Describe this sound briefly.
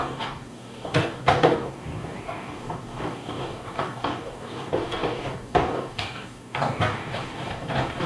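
Small screws being driven by hand with a hand screwdriver through a circuit board into a plastic housing: irregular clicks, taps and short scrapes of the driver and parts being handled.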